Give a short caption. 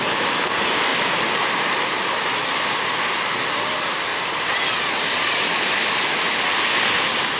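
Ocean surf breaking and washing up a sandy beach, a steady rushing noise that swells and eases, with a few short sharp clicks.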